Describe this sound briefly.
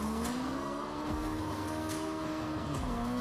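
Legends race car's Yamaha motorcycle-derived four-cylinder engine heard from inside the cockpit, revving up as the car pulls away.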